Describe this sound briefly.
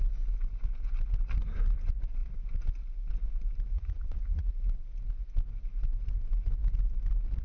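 Mountain bike riding down a rough dirt singletrack, its frame and parts rattling with constant small knocks over the bumps, under heavy wind rumble on a helmet-mounted camera's microphone.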